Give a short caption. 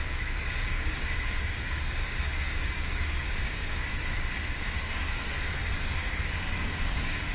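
Steady background noise: a low hum under an even hiss with a faint high steady tone. No parrot calls.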